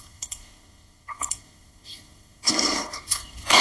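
Light clicks of a computer mouse and desk-handling noises: a few scattered clicks, a short rustle or scrape about two and a half seconds in, then a sharper, louder knock near the end.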